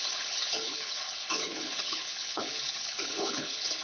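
Sliced onions sizzling in hot oil in a steel kadai, stirred with a metal spatula that scrapes the pan and knocks against it a few times.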